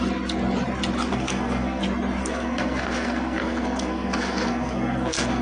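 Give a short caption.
Close-up chewing of crisp potato chips.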